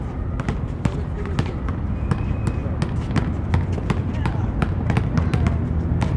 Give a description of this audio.
park opposite of the pacific design centre, north san vicente boulevard, west hollywood, early afternoon; children playing basketball; distant trafic;